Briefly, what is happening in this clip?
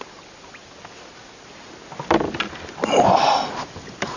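Canoe paddle strokes: water swishing off the blade, with sharp knocks of the paddle against the canoe.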